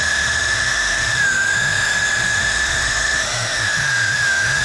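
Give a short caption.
Tarantula X6 quadcopter's motors and propellers, heard through a camera mounted on the drone.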